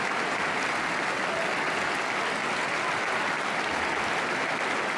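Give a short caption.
Concert audience applauding steadily.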